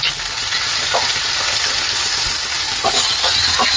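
Raw sliced onions, green chillies and curry leaves sizzling in hot oil in a non-stick kadai as they start to sauté, stirred with a wooden spatula that scrapes and taps on the pan a few times, most often near the end.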